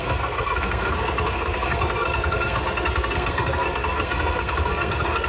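KitchenAid tilt-head stand mixer running steadily at a constant pitch, its beater churning cake batter in the stainless steel bowl.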